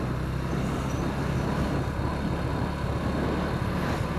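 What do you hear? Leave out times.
Motorcycle engine running steadily under way, with road and wind noise.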